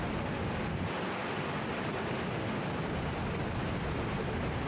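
Niagara Falls' Horseshoe Falls pouring over its brink: a loud, steady, unbroken rush of falling water.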